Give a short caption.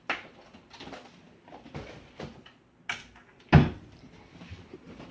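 Kitchen handling sounds.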